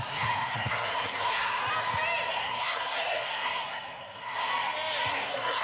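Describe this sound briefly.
Basketball dribbled on a hardwood court in a large arena, with players' and spectators' voices throughout.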